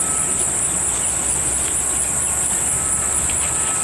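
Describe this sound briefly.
A steady, high-pitched chorus of summer insects with a fast, even pulse.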